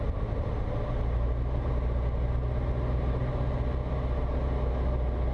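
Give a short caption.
Single-engine piston airplane's engine and propeller running steadily at approach power, a low drone heard inside the cockpit on final approach to land.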